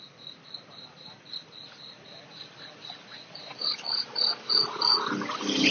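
An insect chirping in a steady high-pitched pulse, about four chirps a second, growing louder about four seconds in. Near the end a rustling noise rises over it.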